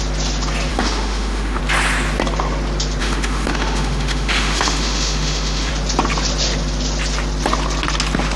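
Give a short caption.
Tennis rally on a clay court.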